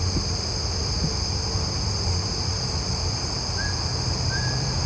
Insect calls, Birds call
Zoom H2n MS+XY